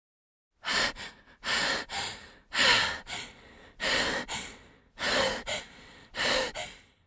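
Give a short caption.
A girl breathing heavily.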